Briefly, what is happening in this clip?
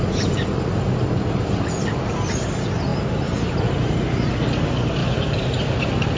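Outdoor background noise.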